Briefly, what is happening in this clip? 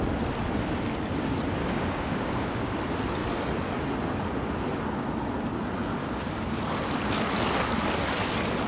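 Gentle sea waves washing on the shore, with a steady low rumble of wind on the microphone.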